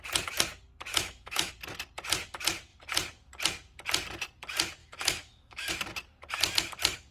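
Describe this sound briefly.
AT&T 6400 electric typewriter typing a line of text.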